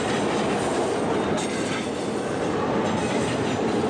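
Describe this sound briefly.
Loaded freight train's autorack cars rolling past close by: a steady loud rumble of steel wheels on rail with clickety-clack over the joints.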